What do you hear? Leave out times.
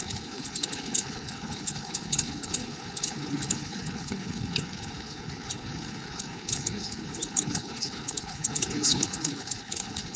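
Bicycle rolling over a block-paved street: a steady low rumble with frequent small rattling clicks throughout.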